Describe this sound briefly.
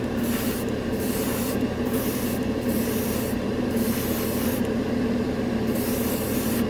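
Airbrush spraying thinned lacquer paint in a run of bursts of air hiss, stopping briefly many times as the trigger is let off, over a steady motor hum.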